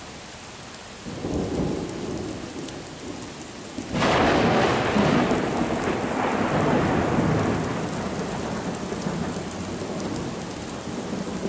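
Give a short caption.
Thunderstorm: steady rain with long rolls of thunder.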